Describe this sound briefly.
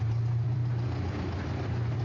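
A small amusement-park train's engine running steadily under way, a constant low drone.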